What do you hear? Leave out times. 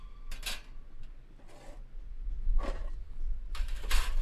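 Scattered clinks and knocks of cookware and utensils being handled.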